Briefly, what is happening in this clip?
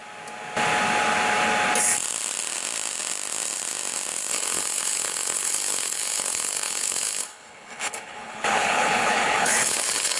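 MIG welding arc from a Jasic MIG 160 synergic welder running fillet welds on 2 mm steel.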